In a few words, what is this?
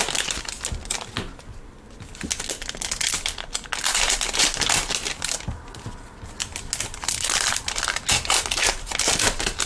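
card pack wrapper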